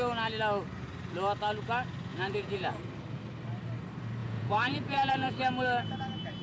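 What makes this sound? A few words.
speech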